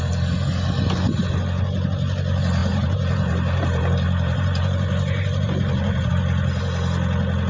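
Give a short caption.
Caterpillar E70B excavator's diesel engine running steadily under load as the machine digs and moves wet mud, with a few scattered knocks.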